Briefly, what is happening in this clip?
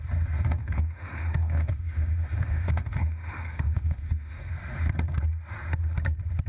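Rowing double scull under way: oar blades splashing and water rushing past the hull.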